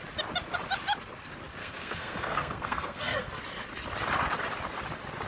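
Strong wind buffeting the microphone while a nylon tent tarp flaps and rustles. About half a second in come four quick high-pitched yelps from a woman, and a short falling squeal follows in the middle.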